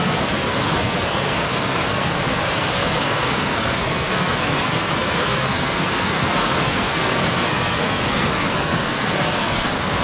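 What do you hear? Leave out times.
Barnafoss waterfall, a heavy torrent of a lot of water pouring through rock, heard as a steady, unbroken rush.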